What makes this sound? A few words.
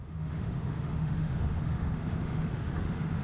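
car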